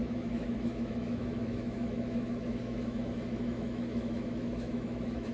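Steady low mechanical hum with a faint even hiss behind it, unchanging throughout.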